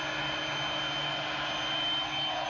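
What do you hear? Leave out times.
Air compressor running steadily, a constant drone with a high whine, supplying air through a hose to a homemade smoke tester pushing smoke into an ATV snorkel for a leak test.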